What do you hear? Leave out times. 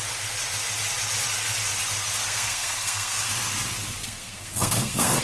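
GM 502 cubic-inch big-block V8 crate engine with a Holley four-barrel carburetor, in a 1971 Chevrolet Chevelle.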